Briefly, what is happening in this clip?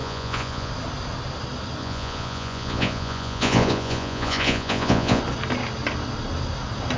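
Handling noises.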